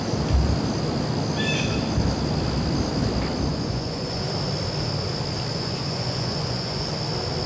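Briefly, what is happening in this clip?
Chorus of insects trilling steadily, with a higher pulsing trill that comes and goes.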